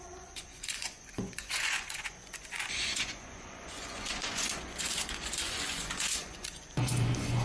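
Aluminium kitchen foil crinkling and rustling in short, irregular crackles as it is unrolled from the roll and folded by hand. A steady low hum comes in near the end.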